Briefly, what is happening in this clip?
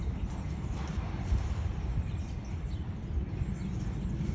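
Steady low outdoor rumble, with a few faint bird chirps and light clicks over it.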